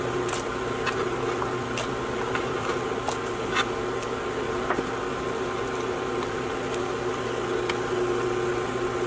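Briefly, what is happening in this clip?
Knife chopping celery on a hard cutting surface: quick, sharp taps of the blade.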